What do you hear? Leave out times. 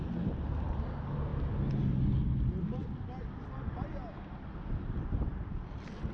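Steady outdoor roar of passing road traffic and wind on the microphone.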